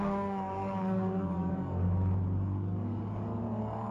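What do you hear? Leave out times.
Several rear-wheel-drive banger racing cars' engines revving hard as they accelerate out of a bend and pass close by, more than one engine at once.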